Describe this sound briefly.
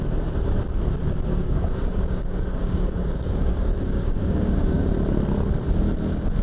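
Motorcycle riding at road speed, heard through an action camera: steady, loud wind buffeting on the microphone over the engine running at a constant pace.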